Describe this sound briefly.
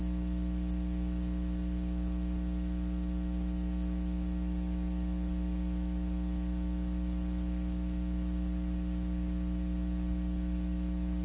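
Steady electrical hum with a stack of overtones over faint hiss, with no other sound.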